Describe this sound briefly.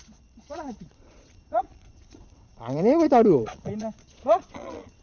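A young American Staffordshire Terrier whines in several short, high-pitched bursts.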